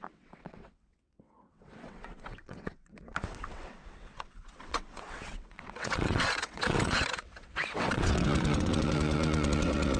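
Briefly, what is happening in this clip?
Husqvarna gas chainsaw.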